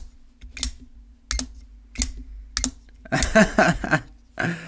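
Kizer Mini Sheepdog double-detent folding knife flicked open and popped shut over and over, the blade snapping against its detent each time. Six sharp clicks come about two-thirds of a second apart.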